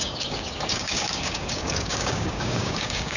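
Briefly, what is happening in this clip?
Wood being handled inside a brick wood-fired oven as it is readied for a fire: scattered light knocks, scrapes and crackles of sticks and timber.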